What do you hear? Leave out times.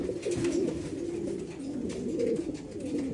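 Domestic pigeons cooing over and over, low wavering coos.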